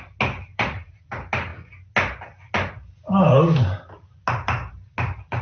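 Chalk on a blackboard during handwriting: an uneven run of short, sharp taps and scrapes as each letter is struck, with brief gaps between words.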